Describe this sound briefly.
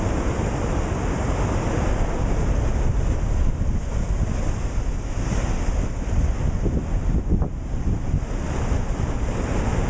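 Ocean surf breaking over shore rocks.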